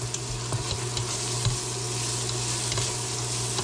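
Ground pork, pork cubes and sliced Vienna sausage sizzling as they fry in a stainless steel pot, stirred with a spatula that scrapes and clicks against the pot now and then, over a steady low hum.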